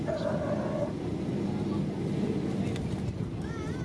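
Cabin noise of a Boeing 737-800 rolling out on the runway after landing: a steady, loud, low rumble from its CFM56 engines and from the wheels on the runway.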